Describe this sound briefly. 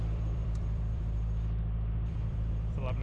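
Narrowboat's diesel engine running steadily as the boat cruises along the canal.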